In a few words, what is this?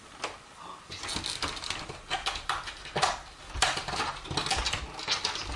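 kitten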